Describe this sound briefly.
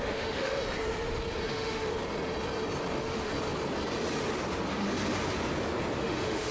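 Norfolk Southern freight train of covered hopper cars rolling past at a steady speed: continuous rumble and clickety-clack of wheels over the rail, with the grade crossing's mechanical bell ringing steadily over it.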